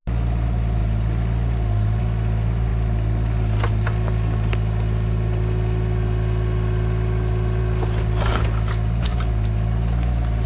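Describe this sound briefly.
Yanmar SV17 mini excavator's diesel engine running steadily under load, with a hydraulic whine that dips in pitch now and then as the controls are worked. Scattered sharp knocks and scrapes of the bucket against concrete and stone.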